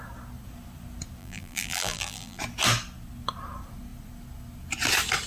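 A stack of Panini Playbook football trading cards being flipped through by hand: a few faint scrapes and flicks as cards slide off the front of the stack. The sharpest flick comes a little before three seconds in, and there is a small cluster of them near the end.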